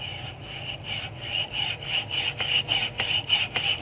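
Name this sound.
chain pump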